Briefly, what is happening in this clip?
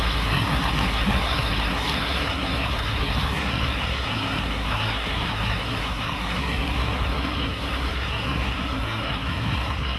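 Suzuki 175 hp four-stroke outboard on a Sea Fox 236 walkaround boat running over wind and water noise.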